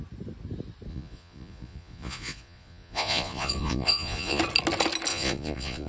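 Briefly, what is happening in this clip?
Hard, brittle yellow shards full of unpopped corn kernels clinking and clattering as they are tipped out of an aluminium foil pie pan onto a ceramic plate.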